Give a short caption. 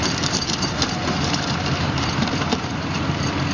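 Vintage open-crank stationary engines running steadily, with the knocking and clatter of an engine-driven stone crusher breaking rubble.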